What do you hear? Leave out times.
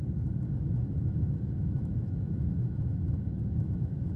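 Boeing 747 jet engines and airflow heard from inside the cabin during the climb after takeoff: a loud, steady, unbroken low rumble with a faint steady high tone above it.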